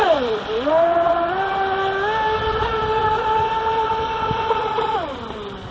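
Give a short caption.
Feilun FT011 RC speedboat's 4S brushless motor whining, its pitch rising and falling with the throttle and dipping sharply several times before climbing again.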